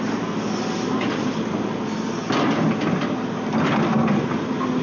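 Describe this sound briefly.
Sumitomo hydraulic excavator's diesel engine running steadily while its steel bucket scrapes and knocks through rocky soil.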